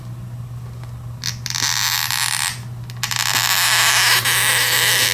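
Stretch-release adhesive strips being pulled out from under an iPhone X battery: a short peeling rasp about two seconds in, then a longer one lasting about three seconds. A steady low hum runs underneath.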